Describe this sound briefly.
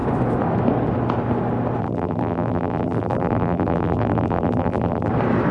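Honda CBR650R inline-four engine running at a steady, moderate speed under wind and road noise.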